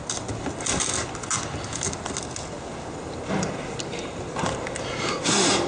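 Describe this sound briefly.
Scattered clicks, taps and crackles of a cracked iPad 2 digitizer glass being lifted and pulled free of its frame.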